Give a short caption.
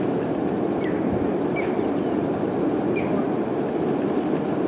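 Outdoor ambience.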